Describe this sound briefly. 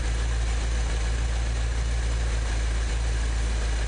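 1986 Chevy truck's Quadrajet-carbureted engine idling steadily. The owner judges it to be running pretty good after he set the choke's vacuum pull-off to open the choke less.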